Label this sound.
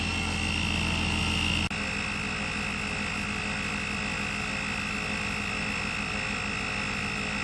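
tire inflator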